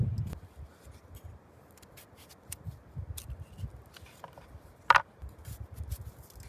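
A large kitchen knife cutting slits into a raw potato held in the hand: a series of short, crisp cutting clicks, the sharpest about four and a half seconds in. A low rumble during the first half-second.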